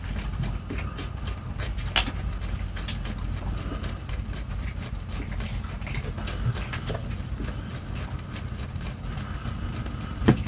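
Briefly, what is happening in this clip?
Mini Rex rabbit chewing fresh Italian parsley: a rapid, irregular run of small crunching clicks.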